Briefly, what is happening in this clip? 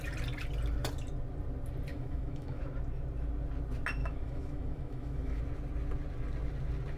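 Boar-bristle shaving brush being loaded on a puck of shaving soap: a few short wet swishes.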